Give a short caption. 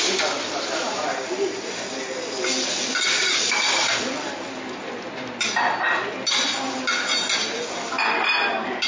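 Food sizzling on a teppanyaki iron griddle, with short clicks and scrapes of metal spatulas.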